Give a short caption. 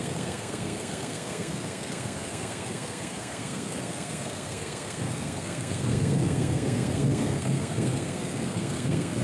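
Steady heavy rain with thunder.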